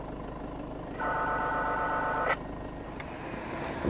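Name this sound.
SUV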